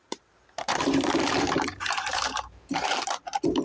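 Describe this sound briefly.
Small plastic toy kitchenware clacking and rattling as hands rummage through a heap of pieces and pick them up, in separate bursts of clatter and single clicks with short silent gaps.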